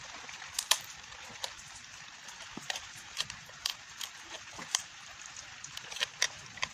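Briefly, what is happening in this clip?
Scattered, irregular light clicks and taps from handling an opened tablet's plastic casing and internal parts, over a steady hiss.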